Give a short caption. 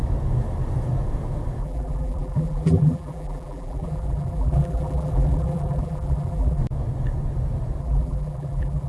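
Renault Duster heard from a dashcam inside the cabin, a steady low engine and road rumble as it pulls away from a standstill and climbs over a bridge on a rough dirt track.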